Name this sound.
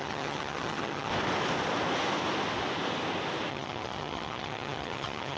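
ocean waves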